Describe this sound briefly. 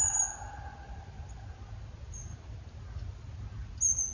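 Small woodland birds chirping, short high calls scattered through, over a steady low rumble.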